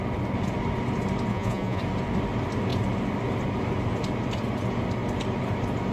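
Steady rain, an even hiss with irregular drops ticking close by.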